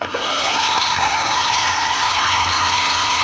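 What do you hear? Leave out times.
Homemade pickup coil winder built from a sewing machine, winding enameled wire onto a humbucker bobbin.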